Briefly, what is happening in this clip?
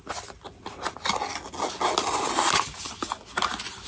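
Small cardboard blind box being opened by hand.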